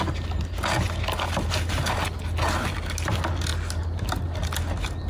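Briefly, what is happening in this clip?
Steel cutting chain of a TRUMPF TPC165 panel cutter being fed by hand onto its blade and into the machine.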